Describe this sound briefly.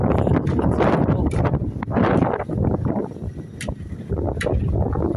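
Gusty wind buffeting the microphone.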